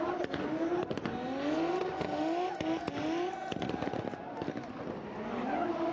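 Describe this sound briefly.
Turbocharged Toyota 1JZ straight-six in a BMW E36 drift car, revved hard again and again in quick rising sweeps as the car slides, over a constant crackle of sharp pops and tyres squealing.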